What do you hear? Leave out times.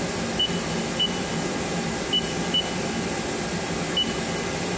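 Haas ST-15Y CNC turning center running, a steady machine hum with several held tones.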